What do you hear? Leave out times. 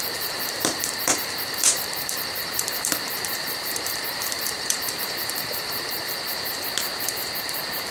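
Crickets chirping in a steady high trill, with a campfire crackling and giving sharp pops now and then; the pops are the loudest sounds.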